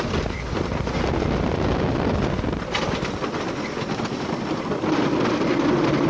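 Wooden roller coaster train rattling and roaring along its wooden track at speed, with wind buffeting the microphone. Sharp clacks stand out about three and five seconds in.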